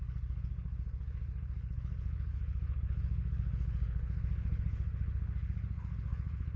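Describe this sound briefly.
Steady low rumble of wind buffeting a small action camera's microphone outdoors.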